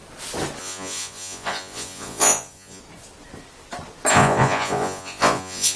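Steel sawmill parts and tools clinking and clanking as they are handled: a few light knocks, a sharp ringing metallic clink about two seconds in, then a louder clatter of metal about two seconds later.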